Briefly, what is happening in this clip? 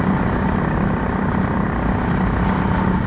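Coleman minibike engine running hard on a dirt course, its pitch rising and falling as the throttle opens and closes, with other minibike engines close ahead and heavy wind noise.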